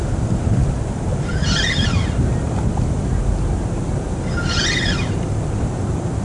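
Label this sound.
fishing reel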